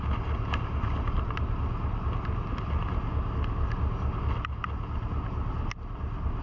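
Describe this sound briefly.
Wind buffeting the microphone aboard a small fishing boat, over a steady low rumble.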